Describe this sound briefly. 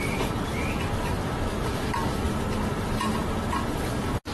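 Light metallic clicks and taps, about five scattered ones, as small brass parts of a model steam engine kit are handled and fitted onto its shaft by hand.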